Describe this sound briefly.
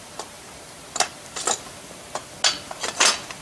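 Square steel tubing of a bandsaw mill rail frame clanking and knocking as pieces are handled and set in place: an irregular string of sharp metal knocks.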